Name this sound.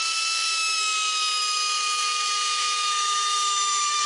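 CNC router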